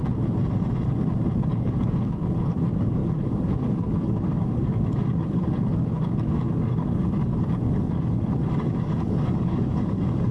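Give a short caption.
Steady low cabin noise inside a Boeing 777-300ER airliner climbing at climb thrust on its GE90-115B engines, an even rumble with no changes.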